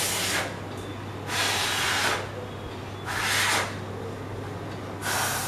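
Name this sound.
breath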